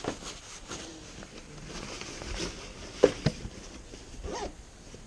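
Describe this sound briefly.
Zippers on ski clothing and a bag being pulled several times in short strokes, with rustling of handled fabric between the zips.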